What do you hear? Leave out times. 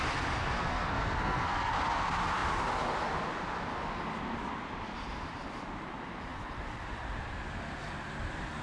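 Urban road traffic: several cars pass one after another, their tyre and engine noise swelling and fading over a steady low rumble.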